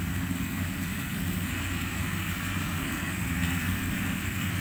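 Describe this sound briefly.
Rice combine harvester's diesel engine running steadily as it works the field, a low, even drone.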